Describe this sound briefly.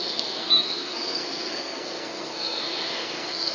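Small songbirds chirping and twittering, overlapping calls, with two fast trills in the later part. A faint steady hum runs underneath.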